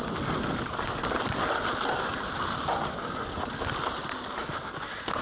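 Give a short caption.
Full-suspension mountain bike running fast down a dry dirt singletrack: steady tyre and rushing noise, with the chain and frame rattling and knocking over bumps.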